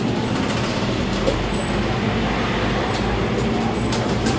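Scania K320 articulated bus's five-cylinder engine running steadily as the bus moves off along the lane, heard from the driver's cab, with tyre and road noise.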